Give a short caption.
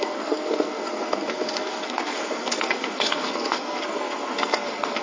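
Ride-on 7.5-inch gauge miniature train running along its track: a steady whine that drifts slowly in pitch, with irregular clicks of the wheels over the rail joints.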